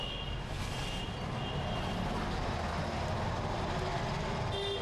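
Steady low rumbling background noise, with faint thin high tones that come and go in the first two seconds and again near the end.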